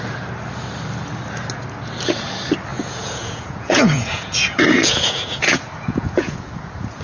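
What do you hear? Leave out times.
A man straining and grunting as he pulls himself out of creek mud, with scattered scuffs, rustles and snaps of grass, roots and dirt on the bank.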